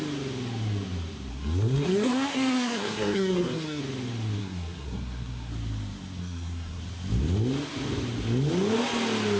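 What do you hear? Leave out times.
Hyundai Genesis Coupe 3.8 V6 breathing through a CNT Racing V3 cat-back exhaust with quad tips.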